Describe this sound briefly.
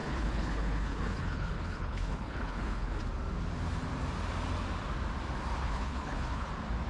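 Road traffic on a city street.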